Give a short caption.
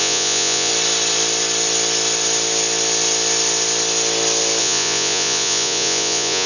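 Harbor Freight Chicago Electric 62204 plasma cutter cutting half-inch plate.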